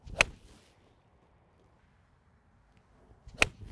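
Two iron shots about three seconds apart, each a short swish of the swing followed by the sharp click of a Mizuno JPX 923 Hot Metal iron striking a golf ball off turf.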